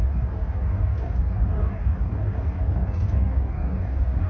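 Search-and-rescue helicopter hovering, heard as a steady low rumble with a faint steady hum above it, with wind on the microphone.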